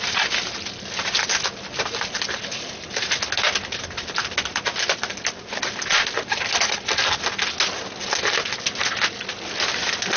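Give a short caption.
A paper mailing envelope being torn open and its packaging handled: irregular rustling and crinkling.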